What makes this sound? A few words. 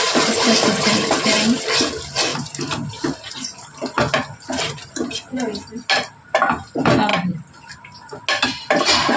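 stirring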